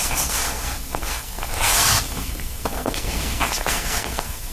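Paper rustling and light clicks from hands handling a disc-bound planner's pages, with a brief rustle about two seconds in, over a faint low hum.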